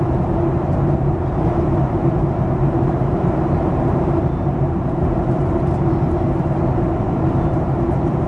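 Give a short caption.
Steady cabin noise of a Boeing 737-800 in flight, heard from inside the cabin: the CFM56-7B turbofan engines' drone mixed with rushing airflow, a steady low hum over an even rush.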